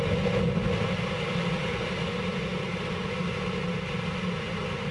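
Soyuz-2.1a rocket's kerosene-oxygen first-stage engines igniting and running at full thrust on the launch pad: a steady, heavy noise whose low end comes up sharply at ignition, right at the start.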